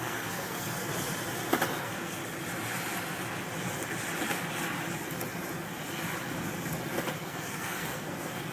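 Steady road and wind noise from a slow-moving SUV on a concrete street, with one sharp click about one and a half seconds in.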